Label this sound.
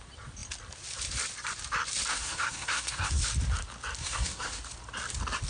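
dog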